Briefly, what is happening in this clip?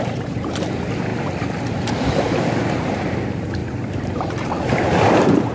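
Small waves washing onto the shore and water lapping around a small wooden outrigger canoe as it is pushed off and paddled.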